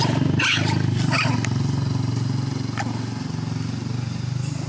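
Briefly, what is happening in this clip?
Young macaque screaming.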